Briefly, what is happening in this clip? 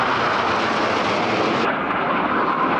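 Red Arrows BAE Hawk jet trainers flying low overhead, their turbofan engine noise coming in suddenly and staying loud as they pass.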